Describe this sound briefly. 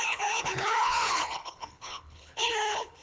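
Baby laughing in several high-pitched bursts.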